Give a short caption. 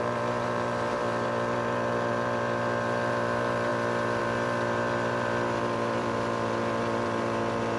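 Thumper Max Dual MkII portable 12-volt air compressor running steadily under load while inflating a 4x4 tyre from 15 psi. It makes a loud, even motor-and-piston hum.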